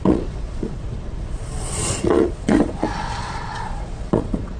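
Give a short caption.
Small plastic toy figures being handled and set down on a wooden dollhouse's floors: about six light knocks and clatters, spread out, with faint rustling in between.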